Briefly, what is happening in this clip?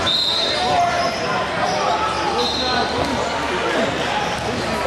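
Basketball game sound in a large gym: a ball bouncing on the hardwood court, with indistinct chatter from the crowd and players all through, and a few brief high squeaks or whistles.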